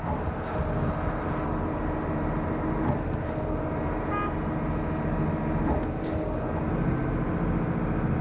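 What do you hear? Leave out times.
Steady engine drone of a 38-metre concrete boom pump truck running while pumping concrete for a house slab.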